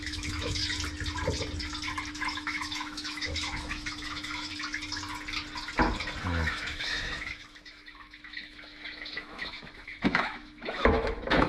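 Backed-up water from a grease-clogged kitchen sink drain line trickling and dripping out of the opened drain pipe into a stainless steel bowl, stopping about seven and a half seconds in. Near the end come a few sharp knocks and clatters.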